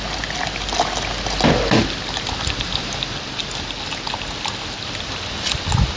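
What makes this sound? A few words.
pouring water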